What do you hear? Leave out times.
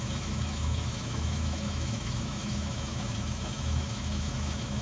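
Shower running steadily into a shower tray with its drain plugged, heard from beneath the tray: an even rush of water.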